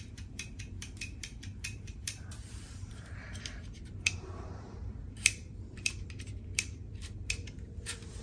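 Snap Circuits plastic slide switch being flicked back and forth over and over, a string of sharp irregular clicks as the lamp circuit is switched on and off.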